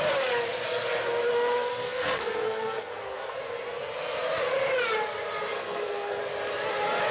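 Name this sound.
race car engine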